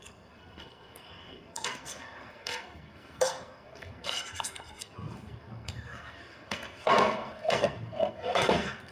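Metal forks and spoons clinking and scraping on ceramic plates while noodles are eaten: scattered short clinks, with a quicker cluster of louder ones about seven to nine seconds in.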